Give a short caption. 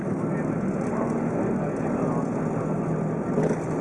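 Airliner cabin noise at takeoff power: the engines run loud and steady through the takeoff roll, lift-off and start of the climb, heard from inside the cabin.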